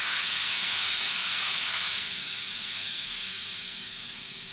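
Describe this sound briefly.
Water running hard from a tap or spray hose with a steady hiss and splashing as blue printing ink is washed off.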